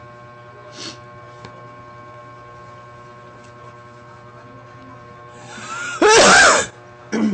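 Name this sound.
sneeze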